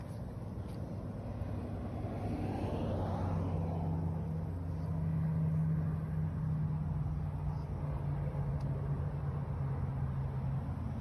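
Road traffic: a vehicle going by, then a steady low engine hum from about three and a half seconds in.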